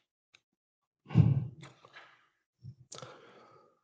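A man sighs or breathes out audibly into a close handheld microphone, about a second in. A short click follows near the end.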